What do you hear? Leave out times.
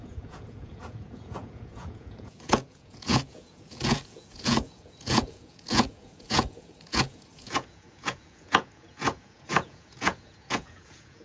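Knife chopping fresh herbs on a wooden cutting board.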